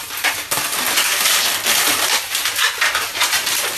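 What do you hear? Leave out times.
Latex modelling balloons squeaking and rubbing against each other as they are twisted into two-finger bubbles and locked together: a quick, irregular string of short squeaks.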